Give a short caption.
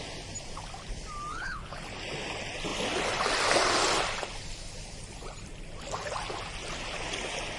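Small waves lapping and washing up onto a sandy shore from calm, shallow water.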